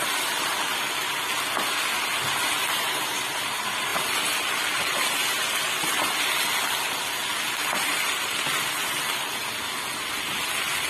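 Basmati rice and orzo sizzling in hot olive oil as they are stirred and toasted in a pan: a steady frying hiss, with a few sharp clicks from the stirring.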